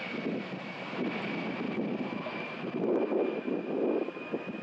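US Air Force A-10 Thunderbolt II's twin General Electric TF34 turbofans in flight: a steady high whine over a rushing jet roar that swells and fades.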